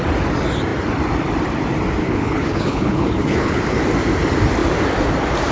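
Steady rushing of a river pouring over a weir, with wind buffeting the microphone in a low, uneven rumble.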